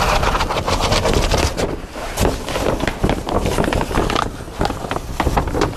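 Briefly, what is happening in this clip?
Black plastic sheeting crinkling and crackling as it is gripped and folded by hand, a dense run of small crackles with brief lulls.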